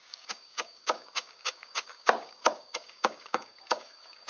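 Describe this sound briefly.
Repeated sharp strikes: a few scattered ones, a short pause.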